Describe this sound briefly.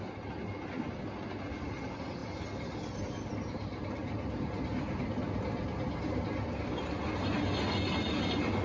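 Metal lathe cutting a steel part, running steadily with a high squeal from the cut.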